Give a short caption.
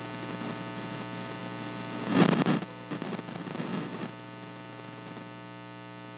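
Electrical mains hum.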